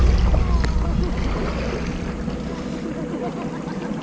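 Low rumble of wind and handling on the body-worn camera's microphone, fading out over the first second and a half, with one sharp click about a second in. Faint water lapping at the shoreline follows.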